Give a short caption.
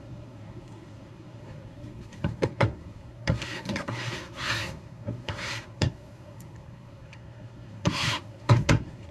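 A notched steel trowel scraping and spreading vinyl tile adhesive across an OSB countertop.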